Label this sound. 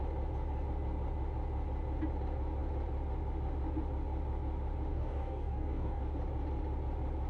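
tow truck engine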